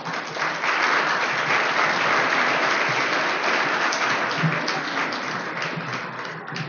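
Audience applauding: many hands clapping at once, starting suddenly, then thinning out into a few last separate claps near the end.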